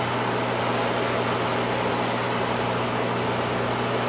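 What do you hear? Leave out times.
Steady low engine drone under an even hiss, with no change in pitch or loudness.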